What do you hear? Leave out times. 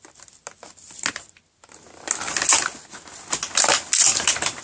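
Crinkling and crumpling of paper and wrapping as a hand handles the opened advent calendar box.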